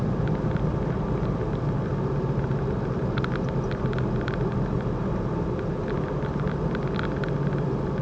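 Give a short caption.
Steady drone of a lorry's engine and road noise heard inside the cab while driving along at a constant pace.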